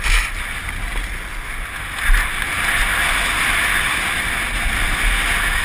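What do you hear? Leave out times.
Skis sliding and scraping over packed snow, a hiss that rises and falls through the run, with wind rumbling on the helmet-mounted camera and a few brief knocks.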